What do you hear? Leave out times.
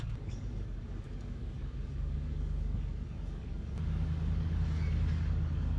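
A four-wheel drive's engine running as it tows a caravan away, its note shifting up and down several times as the revs change.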